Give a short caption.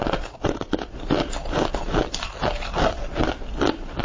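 Close-miked crunching of refrozen freezer frost being bitten and chewed.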